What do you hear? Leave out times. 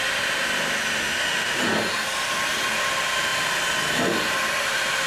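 Corded electric power tool running steadily against the steel truck bed rail, cleaning off rust: a continuous high whine and gritty hiss, with a few brief knocks as the tool is pressed and moved along the rail.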